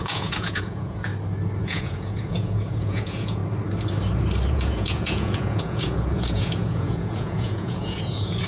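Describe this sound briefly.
Kitchen knife slicing through a small tilapia on a wooden chopping board: irregular crisp clicks and scrapes as the blade cuts along the scaled back and bones, with occasional knocks of the knife on the board.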